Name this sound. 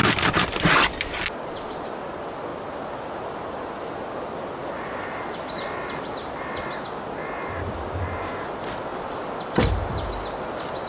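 plastic sheet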